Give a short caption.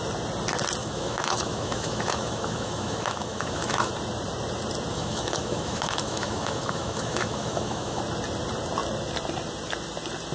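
Cat chewing raw Cornish hen feet, crunching the small bones with sharp, irregular cracks.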